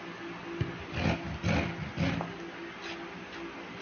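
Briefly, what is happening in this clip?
A carrot being grated by hand on a flat stainless-steel grater pressed against a wooden cutting board.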